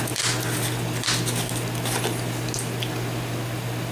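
Plastic screw cap of a Tru-Oil bottle being twisted off and handled: a couple of sharp clicks in the first second and a half, then a faint one, over a steady low hum.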